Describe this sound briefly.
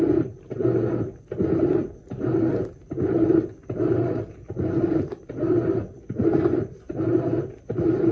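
Brastemp Eggo 1 kg mini washing machine in its wash cycle.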